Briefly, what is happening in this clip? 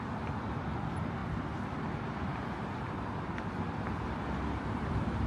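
Steady low rumble of road traffic, with a few faint ticks.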